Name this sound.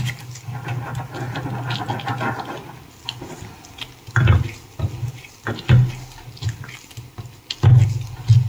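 handling noise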